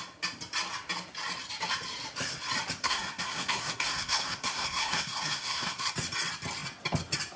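Metal spoon stirring rapidly in a teal saucepan of boiling rice, scraping against the pot in quick, repeated strokes.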